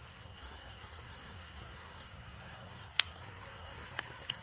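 Insects in the woods keeping up a steady, high-pitched trill. A single sharp click sounds about three seconds in, followed by a few fainter ticks.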